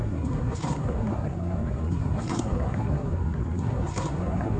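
Steady low rumbling ambience with a faint wash of noise and a few faint scattered clicks.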